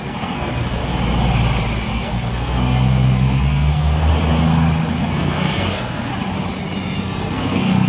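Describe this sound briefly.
CrossCountry Voyager diesel multiple unit passing close by at a platform, its underfloor diesel engines running under load.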